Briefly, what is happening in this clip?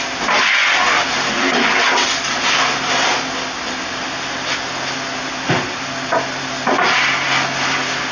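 Baked loaves being unloaded from a wood-fired oven: a metal peel scrapes along the hearth, with irregular knocks and clatters as loaves are lifted out and handled.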